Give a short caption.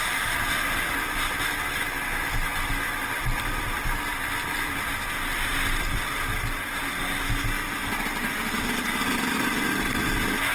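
Yamaha YZ125 two-stroke dirt bike engine heard from the rider's helmet camera, revving up and down as it rides a gravel track, under steady wind noise.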